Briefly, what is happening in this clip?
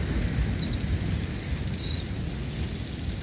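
Wind buffeting the microphone over a steady rush of surf.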